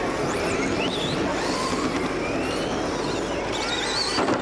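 Electric motors of radio-controlled model cars whining as they race, several whines rising and falling in pitch over a dense, steady din. A sharp knock sounds near the end.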